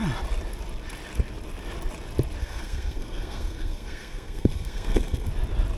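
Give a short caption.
Tyres of a CUBE Cross Race Pro gravel bike rolling over gravel and sandy dirt track, with a steady rumble of wind on the microphone and occasional sharp clicks and rattles from stones and the bike.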